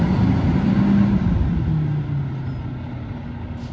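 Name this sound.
garbage truck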